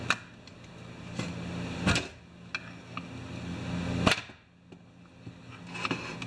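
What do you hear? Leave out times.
Metal tool clinks as a screwdriver works on the carburetor and metal housing of a Homelite C51 chainsaw being taken apart.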